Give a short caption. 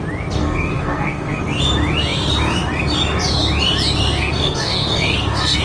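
A group of house sparrows chirping.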